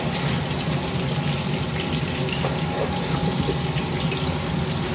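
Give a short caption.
A wooden spatula stirs and scrapes chicken in a metal pot, over a steady rushing noise with a low hum.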